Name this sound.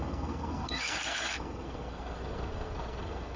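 grease gun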